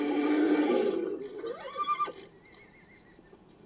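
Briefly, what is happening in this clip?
Made-up dinosaur calls pieced together from horse neighs and whinnies: a string of separate cries.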